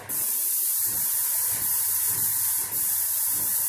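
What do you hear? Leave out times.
Airless paint sprayer gun hissing as it sprays paint onto walls and ceiling.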